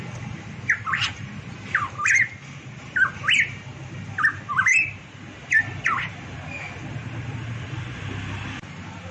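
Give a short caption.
Variable pitohui calling.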